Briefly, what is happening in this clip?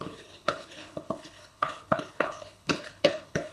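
Repeated sharp tapping on a plastic measuring jug held over a saucepan, knocking out the last of the wet cornmeal.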